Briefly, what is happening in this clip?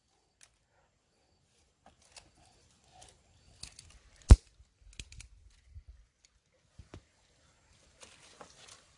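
Dry sticks and twigs snapping and cracking by hand, irregular sharp snaps with quiet gaps between, along with rustling of dry twigs and leaf litter while a small kindling fire is built and fed.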